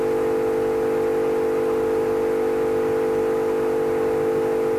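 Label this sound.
hum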